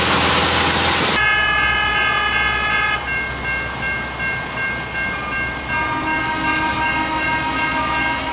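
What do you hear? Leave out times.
Self-propelled CSX maintenance-of-way track machines passing close by on the rails: loud diesel engine running, with a few short bursts of hiss.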